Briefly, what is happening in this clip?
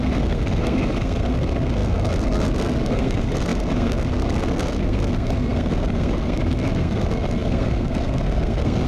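Loud, steady rush of wind buffeting a handlebar-mounted camera's microphone on a road bike riding at speed, with scattered sharp clicks throughout.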